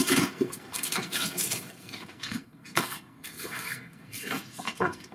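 Clear plastic bag crinkling and rustling as a paper instruction manual is pulled out of it, in irregular crackles that thin out near the end.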